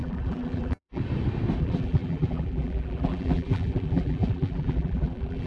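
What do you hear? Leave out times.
Indian Railways passenger coaches passing close by on the adjacent track, a steady rumble and clatter of wheels over the rails.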